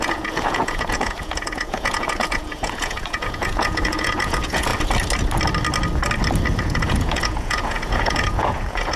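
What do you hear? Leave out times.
Downhill mountain bike clattering down a rocky dirt trail: constant rattling and knocking of the bike over stones and ruts, with a low rumble and a steady high buzz running through it.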